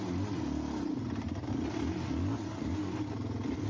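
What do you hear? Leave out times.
2003 Yamaha Raptor 660R single-cylinder four-stroke engine revved hard as the quad pulls away, the revs rising and falling unevenly. It will only move off when revved this hard and bogs on gentle throttle, which the owner takes for probably dirty carburetors.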